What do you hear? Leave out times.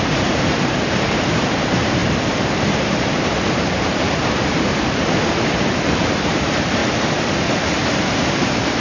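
Brown floodwater rushing and pouring over a ledge in a loud, steady cascade.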